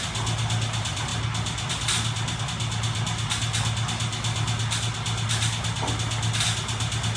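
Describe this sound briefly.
Home-built ornithopter mechanism running, driven by a 24 V electric motor and crankshaft: a steady mechanical hum with a thin high whine and scattered light clicks.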